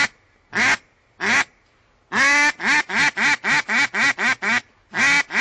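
Single-reed duck call blown with a cupped hand, giving the simple call: single quacks about every two-thirds of a second. About two and a half seconds in comes one long quack followed by a fast run of shorter quacks, about five a second, and another run follows near the end.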